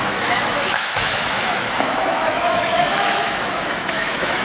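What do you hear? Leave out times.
Rink noise during an ice hockey game: spectators' voices, with scattered sharp clacks of sticks and puck.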